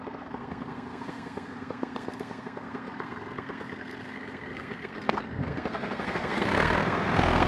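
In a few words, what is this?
motor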